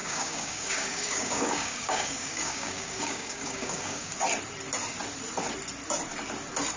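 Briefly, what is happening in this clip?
Metal ladle stirring prawn masala in a metal kadai.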